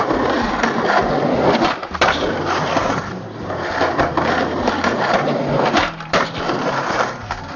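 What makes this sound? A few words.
skateboard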